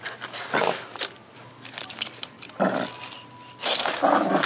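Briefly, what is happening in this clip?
Small dog, a Bichon frise, growling in play while pawing and mouthing a die-cast toy car on carpet.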